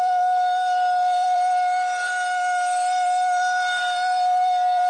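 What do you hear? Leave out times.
Federal Signal 2001-SRNDC rotating tornado siren sounding a steady, held tone during a test, swelling and fading as the horn turns.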